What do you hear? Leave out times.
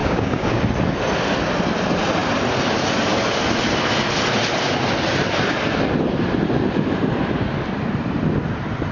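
Jet engines of a low-flying Airbus A330 wide-body airliner on landing approach, a steady rushing noise.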